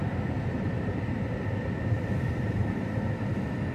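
Steady low rumble of a car's engine and tyres, heard from inside the cabin while it drives slowly.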